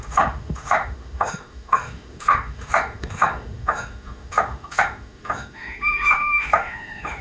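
Knife chopping a vegetable on a wooden block, played from a television: sharp, even strokes about two a second. Around five and a half seconds in, a drawn-out call with a steady pitch sounds over the last strokes, then the chopping stops.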